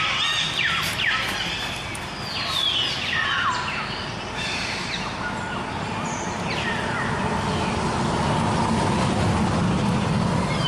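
Outdoor ambience: birds giving short high chirps that sweep downward, several in the first half and again near the end, over a low rumble like distant traffic that grows louder in the second half.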